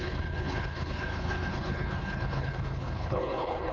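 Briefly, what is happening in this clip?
Horn of a CN freight train's lead GE GEVO diesel locomotive sounding for a grade crossing as it approaches.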